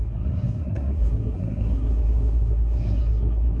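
Steady low rumble of a vehicle driving slowly along a paved road.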